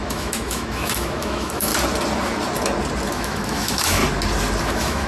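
Small scissors clicking and snipping as the plastic ties holding doll clothes to a cardboard insert are cut, with the cardboard rustling under the hands. The sharpest snips come about two seconds in and about four seconds in.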